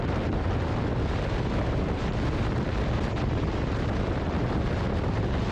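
Loud, steady wind noise buffeting the microphone over a constant low rumble.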